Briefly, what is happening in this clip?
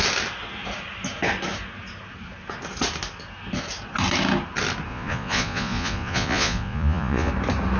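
Irregular kitchen clatter: clicks and knocks of cookware and food being handled.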